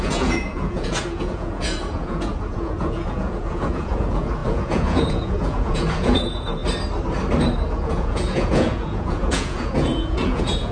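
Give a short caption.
Workshop machinery running with a steady low rumble, overlaid with frequent irregular sharp clicks and knocks.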